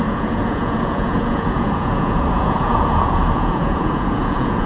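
Steady low rumble of city background noise, mostly distant traffic.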